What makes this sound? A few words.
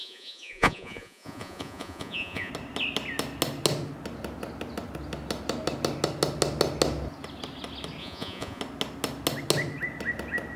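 hammer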